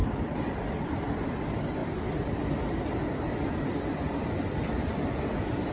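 Steady rumble of city street noise, with a thin high-pitched squeal lasting just over a second about a second in.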